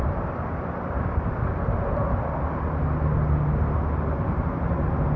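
Wind rumbling on the microphone, with the faint steady hum of distant engines underneath.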